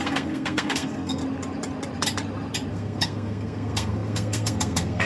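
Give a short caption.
Irregular metallic clicks and clinks of a spanner working the bolts on a Hino truck's steering gear box, over a steady low engine hum.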